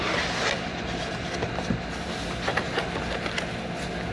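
A cardboard box being opened and unpacked: a rushing scrape of cardboard in the first second, then scattered light rustles, taps and clicks of cardboard and paper being handled, over a steady low hum.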